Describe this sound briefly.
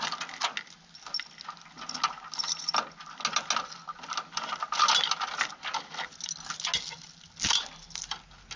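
Keys jangling and a metal gate chain rattling as the gate's lock is worked, with scattered clicks and clanks of metal on metal.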